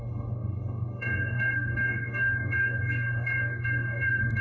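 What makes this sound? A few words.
crossing bell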